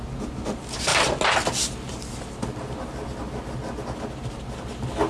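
Pen scratching on paper while writing, faint, with two short louder hissing bursts about a second in.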